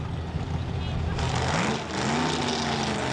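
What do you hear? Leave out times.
Drag-racing doorslammer V8 engines revving hard in rising and falling sweeps.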